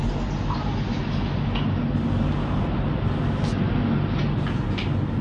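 Steady whir and low hum of a nail dust collector's fan running, with a few faint clicks.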